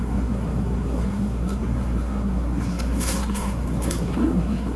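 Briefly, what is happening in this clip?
Close-up eating sounds of a person biting and chewing soft oden pieces, with a few short wet mouth smacks and clicks, over a steady low hum.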